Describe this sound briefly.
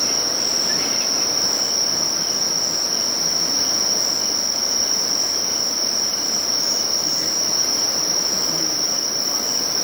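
A dusk insect chorus: one steady, high-pitched trill that goes on without a break.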